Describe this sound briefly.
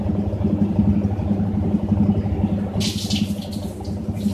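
Godrej WT620CFS 6.2 kg top-load washing machine running its spin program.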